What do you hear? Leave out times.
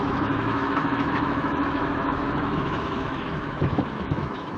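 Vehicle engine running at low speed, heard from on board as a steady low hum that eases off.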